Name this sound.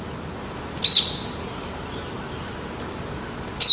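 parakeet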